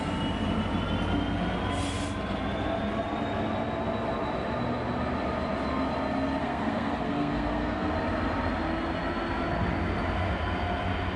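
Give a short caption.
Class 66 diesel-electric freight locomotive with its EMD two-stroke diesel engine running loud and steady as it draws away.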